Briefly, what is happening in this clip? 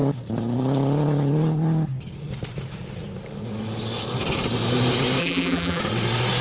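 Rally cars driven flat out on a gravel stage, engines revving hard, the pitch climbing and dropping in steps as they shift gears and lift.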